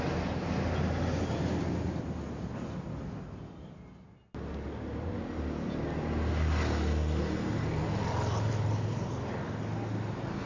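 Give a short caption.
Steady low rumbling background noise, like road traffic.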